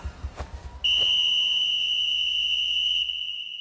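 A single steady, high-pitched tone from the anime episode's soundtrack, starting about a second in, holding and then slowly fading.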